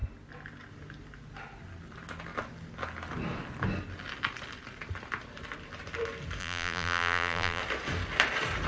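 A special-effects makeup prosthetic being peeled off skin and hair: crackling, sticky peeling with scattered small clicks, growing louder past the middle.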